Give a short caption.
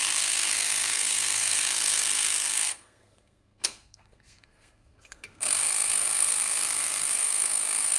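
Cordless power ratchet spinning out bolts on an engine cover.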